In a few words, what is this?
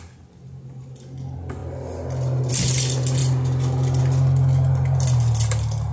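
light switch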